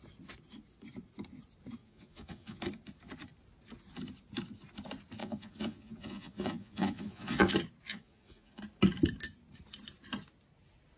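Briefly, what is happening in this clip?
Small metal parts of a Motorcraft 2150 two-barrel carburetor and hand tools clicking and clinking as the carburetor is taken apart by hand, with several louder knocks and some scraping and rustling in between.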